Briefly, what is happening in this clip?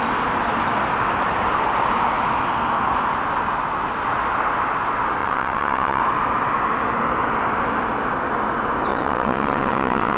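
Jet airliner engines on arrival.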